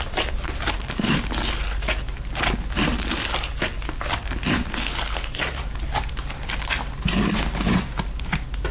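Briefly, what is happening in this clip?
Thick blue slime mixed with small foam beads being stretched, pressed flat and kneaded by hand, giving sticky crackles and sharp pops.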